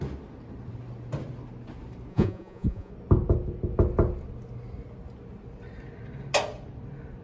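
A fist knocking on a hotel room door: a couple of single knocks, then a quick run of about five, and one sharp, louder crack near the end.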